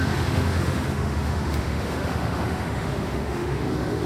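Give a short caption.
Motor vehicle engine noise.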